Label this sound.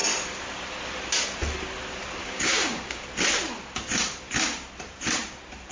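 air wrench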